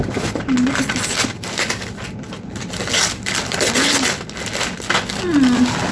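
Paper gift wrap and a paper gift bag rustling and crinkling as a gift is pulled out and unwrapped, in irregular bursts that are loudest a little past the middle.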